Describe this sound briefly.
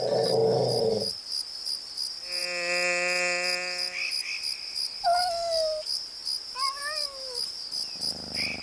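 Crickets chirping steadily through a night scene, with animal calls over them.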